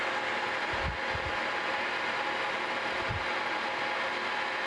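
Vertical milling machine running with a 1/4-inch end mill cutting into a metal plate, a steady hum and whine over cutting noise, as the pocket is taken a little deeper to clear a cap screw head. A few low thumps come about half a second in and again past the middle.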